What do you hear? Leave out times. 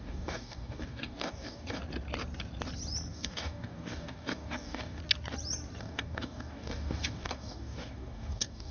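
Close-miked crunching and chewing of crisp raw vegetables and fresh herbs.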